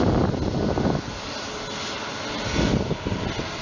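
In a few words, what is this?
jet engine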